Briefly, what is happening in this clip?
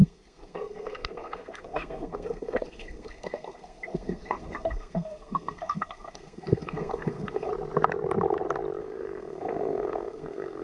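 Underwater sound from a spearfishing dive: scattered sharp clicks.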